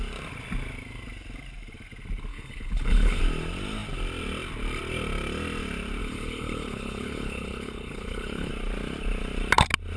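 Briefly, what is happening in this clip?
2009 BMW G450X's 450 cc single-cylinder four-stroke engine running under way, its pitch rising and falling as the throttle opens and closes.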